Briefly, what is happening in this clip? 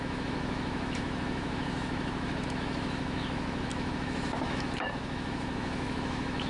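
A steady low machine hum with a fine regular pulse.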